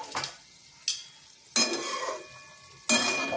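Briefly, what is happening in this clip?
A metal slotted spoon knocking and scraping against an aluminium kadai as it turns pantua frying in oil. There are a few separate strokes.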